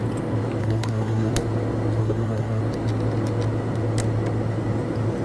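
A handful of faint, spaced-out clicks and ticks from the tip housing assembly of a liquid-handling instrument being handled and adjusted by hand, over a steady low hum.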